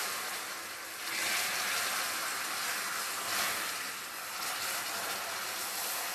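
Caramelized sugar that has just been thinned with water boiling and hissing steadily in a steel pan on a gas burner.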